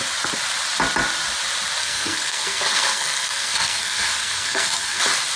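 Browned ground beef and chopped mushrooms sizzling in a frying pan, with two sharp knocks a little over half a second in. A wooden spoon scrapes and stirs through the pan in the second half.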